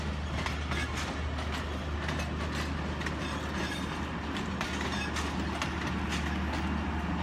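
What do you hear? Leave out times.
Pakistan Railways passenger coaches rolling past as the train pulls out, with a steady rumble and many sharp wheel clicks over the rail joints.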